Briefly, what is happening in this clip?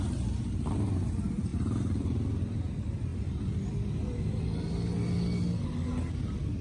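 Many motorcycle engines running at once: a line of classic and café-racer bikes idling while others pull away and ride past one after another.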